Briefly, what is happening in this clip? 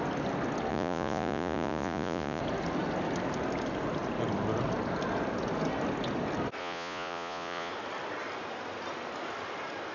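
Steady background hiss and murmur.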